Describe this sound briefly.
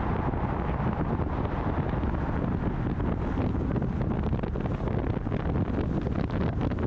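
Car driving along at a steady speed: continuous road and tyre rumble, with wind blowing on the microphone.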